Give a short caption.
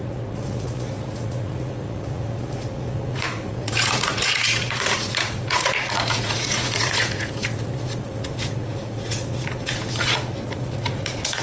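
Plastic blister packaging of a baby teether crinkling and clicking in scattered bursts as it is handled, over a steady low hum.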